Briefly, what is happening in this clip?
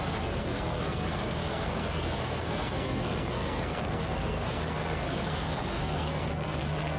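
Motorcycle engine running at road speed under a steady rush of wind over the microphone; the engine note steps to a new pitch a few times as the speed changes.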